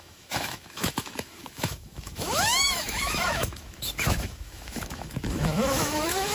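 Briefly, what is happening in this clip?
Nylon door zipper of a Gazelle T4 pop-up tent being unzipped in two long pulls, its pitch rising and falling with each pull.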